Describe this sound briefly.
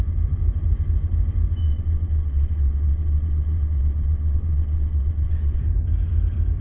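Ship's engine and machinery running, heard on the bridge as a steady low rumble with a faint hum of several steady higher tones.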